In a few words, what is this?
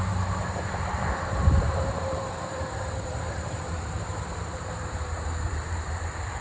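crickets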